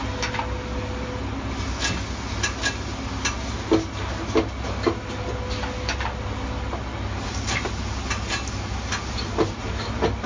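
Automatic Nespresso-compatible capsule filling and sealing machine (CMAF03-2) running. Irregular sharp mechanical clicks and clacks, some in quick pairs, sound over a steady low machine hum.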